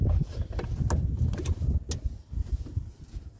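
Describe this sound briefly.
Metal hand tools clicking and knocking inside a Honda Odyssey's sliding door as a wrench is worked on the latch actuator's screws.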